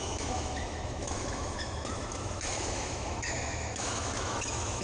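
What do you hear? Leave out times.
Badminton rally: rackets striking the shuttlecock in irregular sharp cracks, mixed with sneakers squeaking on the court mat, in a large hall, over a steady low hum.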